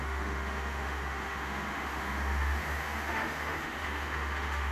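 Hitachi wheeled excavator's diesel engine running steadily under working load as it dumps a bucket into a trolley and swings back, with a deep, constant hum.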